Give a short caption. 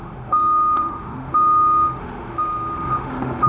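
Loadmaster rear-loader garbage truck backing up.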